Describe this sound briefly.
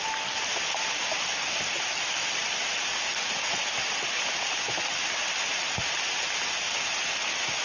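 Steady rain falling, an even hiss, with occasional single louder drop ticks scattered through it.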